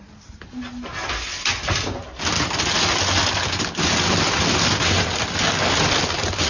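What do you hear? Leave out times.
Thin plastic bags crinkling and rustling in irregular bursts as clothes are handled in and out of them.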